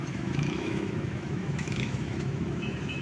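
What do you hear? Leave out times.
Steady street noise with traffic running in the background. Over it come a few sharp clicks.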